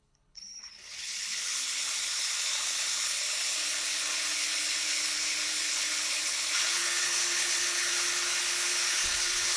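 Cordless drill boring a hole through a thin, lightweight aluminium tube. The motor spins up with a rising whine about half a second in, runs steadily, and steps slightly higher in pitch near the end.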